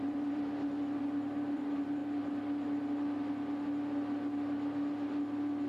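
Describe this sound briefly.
Motorboat engine running steadily at one even pitch, heard from aboard the boat as it pulls a tube at speed.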